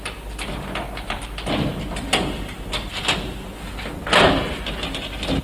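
Footsteps and small knocks as people move through a room, with one loud door clank and a short ringing tail about four seconds in.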